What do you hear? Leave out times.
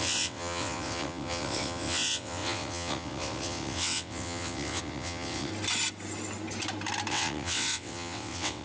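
Automatic aluminium can-seaming machine and conveyor running: a steady motor hum.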